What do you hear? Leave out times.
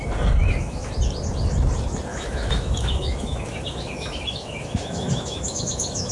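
Outdoor birds chirping and calling faintly.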